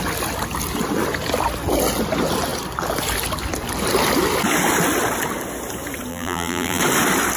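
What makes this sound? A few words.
ocean waves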